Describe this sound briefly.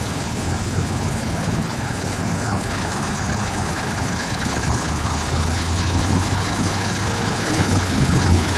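Diesel engine of a white UD cab-over box truck accelerating past at close range, its engine pitch rising.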